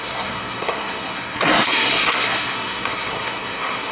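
A few sharp clicks or knocks over steady background noise. The loudest two come about a quarter-second apart, about halfway through, with fainter ticks before and after.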